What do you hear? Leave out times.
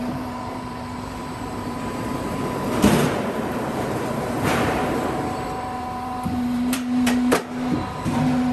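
Half-round gutter roll forming machine running, the metal strip feeding through its forming rollers.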